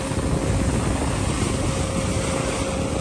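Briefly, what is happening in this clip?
Sea water rushing and splashing in the bow wave of a large ship under way, with wind noise on the microphone.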